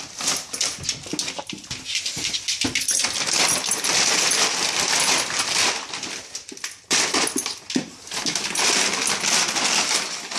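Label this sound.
plastic bag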